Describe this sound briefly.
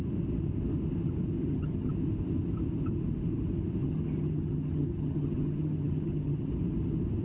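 Steady low rumble of jet engines at climb thrust and rushing air, heard inside the cabin of a Boeing 737 climbing just after takeoff.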